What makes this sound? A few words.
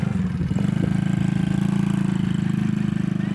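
ATV engine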